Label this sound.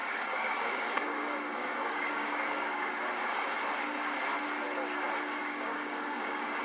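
radio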